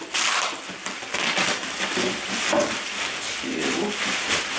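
Plastic bubble wrap crinkling and rustling as it is pulled away from a wooden part, in a string of rustles with one sharp click a little past the middle.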